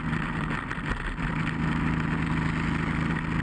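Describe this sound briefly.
Onboard sound of a motorcycle riding at road speed: the engine runs steadily.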